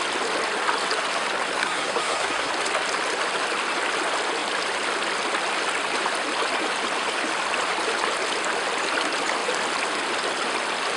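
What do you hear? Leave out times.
Shallow river running over stones in a riffle: a steady rushing of flowing water that does not change.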